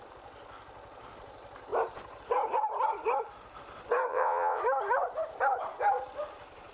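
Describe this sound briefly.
Single-cylinder motorcycle engine of a Honda CG 160 Fan running at low speed.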